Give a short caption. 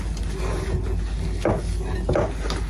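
Hands rubbing and mixing torn pieces of flatbread with flaxseed in a glass bowl.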